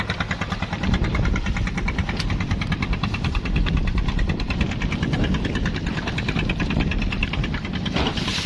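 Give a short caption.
Fishing boat's engine idling with a steady, rapid beat, heard from on board.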